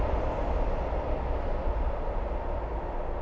Poznan, Naramowice distruct, Rubiez, viaduct - tunel in the viaduct
pedestrian tunel in the viaduct over Rubiez street. Only freight trains use the viaduct. They normally travel slow due to their weight. The recording was made inside the tunel so the passing train sound is muffled. You can hear it's horn even after almost a minute after it passed the viaduct. (roland r-07)
wielkopolskie, Polska, 18 July 2019